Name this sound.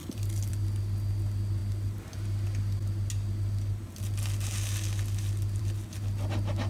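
frying pan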